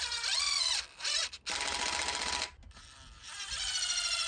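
Cordless impact driver driving screws into cedar. The motor whirs, then about halfway through it breaks into a second of rapid hammering rattle as the impact mechanism engages, then whirs again with its pitch slowly falling.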